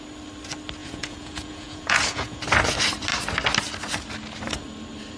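A sheet of drawing paper rustling and crackling as it is handled, in a cluster of short crackles starting about one and a half seconds in and lasting about three seconds, over a faint steady hum.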